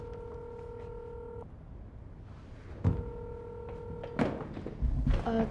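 Phone ringback tone heard through a mobile handset: two rings, each about a second and a half long, the second cut short. Near the end come knocks and a thunk from an office chair being pushed back.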